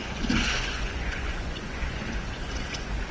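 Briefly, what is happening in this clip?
Rowing boat moving through water.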